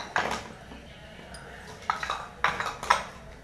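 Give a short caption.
Metal kitchen utensils clinking and clattering, a string of sharp knocks with a short ring after each.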